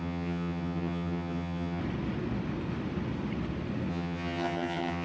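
Steady low rumble, with a brief higher tone about four and a half seconds in.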